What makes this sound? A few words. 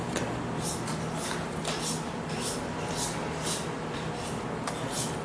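knife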